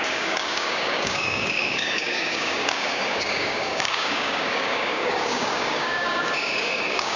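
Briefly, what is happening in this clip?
Sports-hall ambience between badminton rallies: indistinct voices over a steady hiss.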